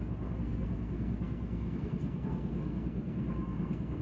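Steady low rumble of a passenger train running along, heard from inside the carriage.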